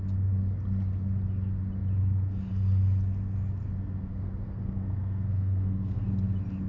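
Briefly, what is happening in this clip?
Steady low hum and rumble from the kayak under way while trolling, swelling and easing.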